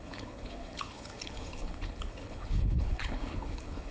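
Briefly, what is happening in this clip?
Eating rice by hand: fingers working rice on a plate and chewing, heard as scattered short mouth and finger clicks.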